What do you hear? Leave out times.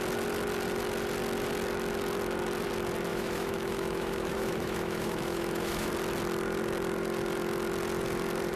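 CFMoto 400NK motorcycle's parallel-twin engine running at a steady cruising speed, with wind rushing past the helmet-mounted microphone.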